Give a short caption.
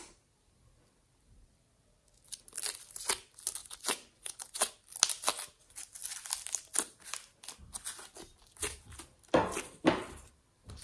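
Homemade slime being squished, pressed and stretched by hand: wet crackling and popping of trapped air, with a few sharp, louder pops.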